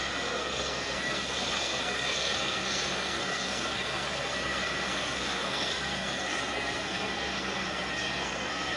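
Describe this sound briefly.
Truck-mounted borewell drilling rig running steadily during drilling.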